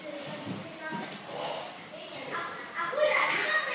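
Children's voices calling and chattering in a large room, loudest near the end.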